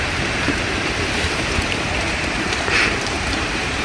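Steady hiss of rain falling on the forest canopy, with a brief faint higher sound about three seconds in.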